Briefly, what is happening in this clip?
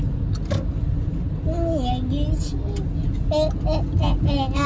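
Steady low rumble of a car in motion, heard from inside the cabin.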